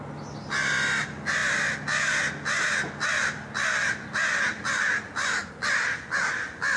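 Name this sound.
crow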